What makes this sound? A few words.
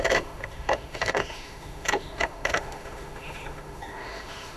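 bird wings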